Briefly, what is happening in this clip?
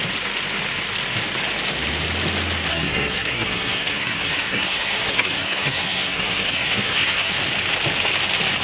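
Heavy rain pattering on a car's roof and windshield, heard from inside the cabin as a dense, steady patter of drop ticks.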